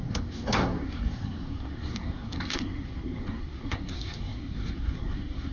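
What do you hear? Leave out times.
Screwdriver clicking and scraping on metal terminal screws as wires are fastened into the terminal block of a split air conditioner's outdoor unit, in scattered sharp clicks.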